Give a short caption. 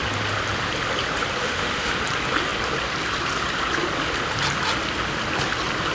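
A small forest stream babbling steadily, with a few light taps and clicks from bamboo skewers being worked through a raw chicken.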